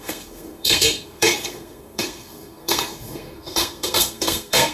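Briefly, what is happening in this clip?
Kitchenware handled on a counter.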